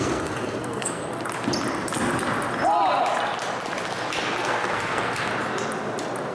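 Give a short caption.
Table tennis ball clicking off bats and the table in short runs of rallies, with voices chattering in the hall throughout.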